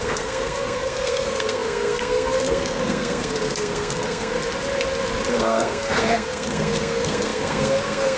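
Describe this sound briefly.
Outdoor civil-defence warning siren sounding a steady wail for a tornado warning, its pitch wavering gently up and down, with rain falling.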